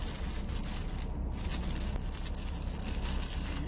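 A cloth mailing pouch being handled and opened right at the microphone: continuous rustling and crinkling with many small scratchy crackles, over a steady low hum.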